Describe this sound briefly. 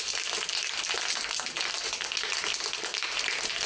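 A few scattered clinks and knocks, one of them sharp and loud.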